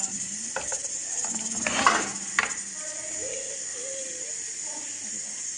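Metal grill pan knocking and scraping against a gas stove's grate as it is shifted: a few sharp clanks, with the loudest scrape about one and a half seconds in, over a steady high hiss.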